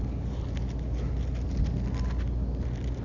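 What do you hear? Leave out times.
Paper pages rustling and being turned, with scattered crinkles and soft scrapes, over a steady low hum.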